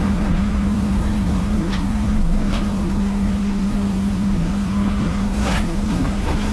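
Steady low electrical hum over hiss, with a few faint light clicks from hands handling a metal engine front plate and its gasket.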